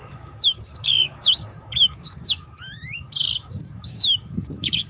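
Black-throated canary singing a fast run of sharp whistled notes that sweep quickly up and down, beginning about half a second in.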